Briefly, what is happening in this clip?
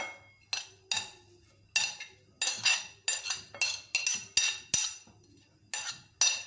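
Metal spoon clinking and scraping against a china plate and a glass mixing bowl as chopped ingredients are scraped in: a run of sharp clinks with a short ring, some in quick succession, with pauses between.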